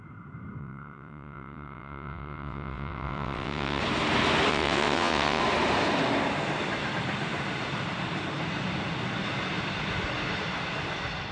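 A Clyde/EMD diesel-electric locomotive hauling a passenger train passes by. The sound builds to its loudest about four and a half seconds in as the locomotive goes past, then the carriages roll by on the rails, and it fades near the end.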